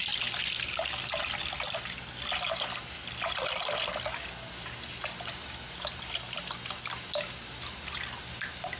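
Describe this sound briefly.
Milk poured in a stream into a stainless steel pot, trickling and splashing as it fills.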